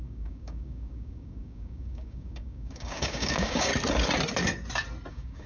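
A burst of rapid, irregular clattering and clinking from metal window-blind slats knocked about, starting about two and a half seconds in, loud for about two seconds, then trailing off in a few lighter rattles.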